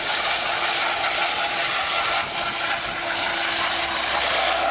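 RAH-66 Comanche helicopter flying low past, a steady rushing rotor and turbine noise with a few steady tones in it.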